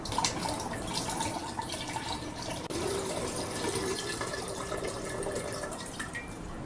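Water poured from a glass pitcher into a tall glass vase, splashing steadily into the glass as it fills, then thinning and stopping about six seconds in.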